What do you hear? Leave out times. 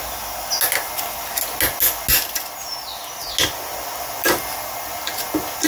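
Steel hand tools working a rusted retaining ring out of a tractor loader's hydraulic cylinder barrel: a dozen or so sharp metal clicks and taps at irregular intervals.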